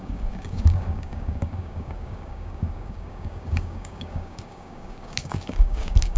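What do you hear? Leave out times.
Scattered light clicks, taps and soft thumps of cats playing with a toy ball dangled on a string into a cardboard scratcher bowl, with a faint steady hum underneath.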